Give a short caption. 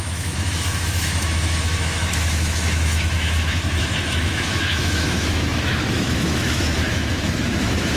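Freight train rolling past with steady wheel-on-rail noise and a low rumble.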